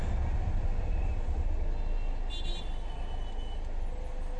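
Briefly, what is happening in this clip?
Steady low rumble of road and engine noise from a moving vehicle.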